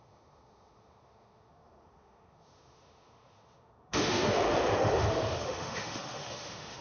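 A Retorno 70 firecracker salute packed inside a large pumpkin explodes about three and a half seconds in, after a stretch of quiet background. The blast is sudden and very loud, stays loud for about a second, then slowly fades.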